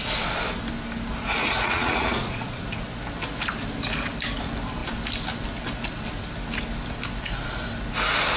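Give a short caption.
A person slurping hot and sour glass noodles (suan la fen) from a bowl, with several slurps.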